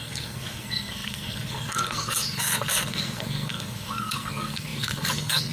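Mouth chewing and crunching on a small crab's shell: a run of sharp cracks and crunches, thickest from about two seconds in.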